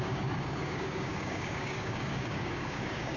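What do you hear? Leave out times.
Passenger train passing close by.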